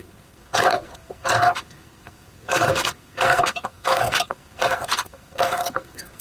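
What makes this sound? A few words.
carving gouge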